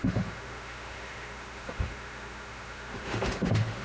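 A few dull thumps and knocks: one just after the start, one about two seconds in, and a denser cluster near the end.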